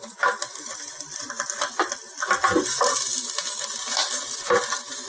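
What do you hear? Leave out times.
Chicken wings sizzling in a hot air fryer basket while tongs move them, with a scattering of short, sharp clicks and taps from the tongs and the wings knocking against the basket.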